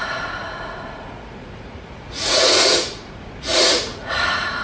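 A woman breathing audibly in the physiological sigh pattern. A long exhale through the mouth fades out, then come two quick inhales through the nose about a second apart, and a softer, longer exhale begins near the end.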